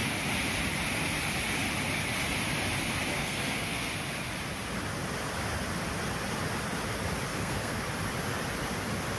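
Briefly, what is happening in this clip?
Mountain waterfall of about 15 to 20 m pouring through a narrow rock gorge: a loud, steady rush of falling water.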